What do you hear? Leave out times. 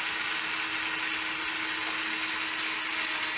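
Rose engine lathe with its motor-driven cutter running steadily, taking a light cut in African blackwood: a steady hum under a hiss.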